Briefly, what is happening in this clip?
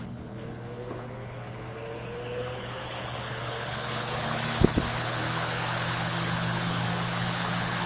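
1938 Emerson 73646 desk fan's electric motor humming as it spins up to speed.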